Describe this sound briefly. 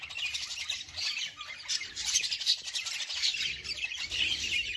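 Budgerigars chirping and chattering in a dense, continuous warble, broken by a few short, sudden gaps.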